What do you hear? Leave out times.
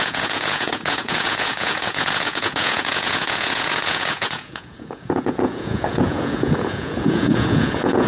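Ground fountain firework spraying sparks.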